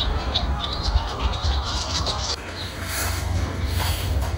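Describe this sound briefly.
Small songbirds singing outdoors.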